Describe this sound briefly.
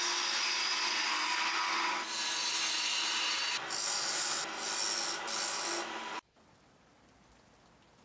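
Wood lathe turning.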